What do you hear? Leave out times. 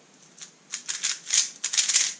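Thunderclap v3 M magnetic 3x3 speedcube being turned at speed: fast runs of plastic clicking.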